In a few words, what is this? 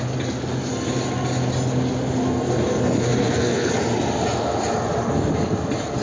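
freight train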